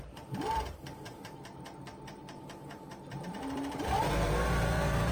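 Juki MF7523U industrial coverstitch sewing machine stitching in pedal-controlled runs, its motor whine rising in pitch as it speeds up. A quieter stretch of slow, even ticking comes in the middle, then two more fast runs near the end.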